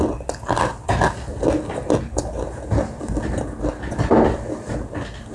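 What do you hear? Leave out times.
Close-up crunching and chewing of baked edible clay pieces dusted with clay powder.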